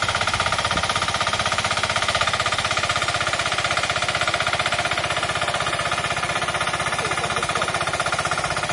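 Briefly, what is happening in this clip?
Two-wheel hand tractor (power tiller) engine running steadily with a fast, even chugging, pulling its cage wheels through a flooded rice paddy.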